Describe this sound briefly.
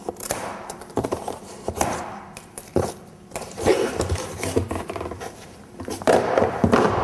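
A cardboard shipping box being opened and handled: irregular scrapes, knocks and rustles of flaps and packing.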